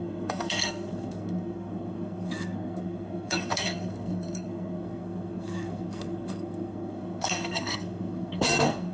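A metal spoon clinking and tapping against glass tumblers while crushed crackers are spooned into them: scattered sharp clinks, loudest near the end. A steady low hum runs underneath.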